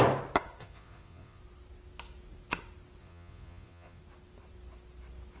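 Hand-tool handling clicks: a sharp knock about a third of half a second in, a lighter click just after, two light clicks near the middle and faint ticking later, as a screwdriver and weight bolt are worked on a billiard cue butt at a wooden desk.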